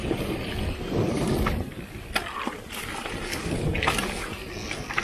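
Mountain bike descending a dirt trail: knobby tyres rolling over dry fallen leaves and packed dirt, with wind rush on the microphone. Several sharp clicks and knocks from the bike as it goes over bumps.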